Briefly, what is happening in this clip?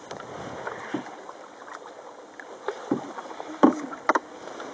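Canoe paddling on calm water: soft paddle strokes swishing through the water.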